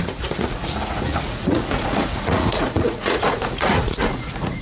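Irregular rustling and knocking of a phone's microphone rubbing against clothing as the phone is carried about.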